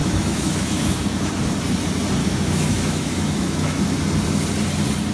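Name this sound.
factory machinery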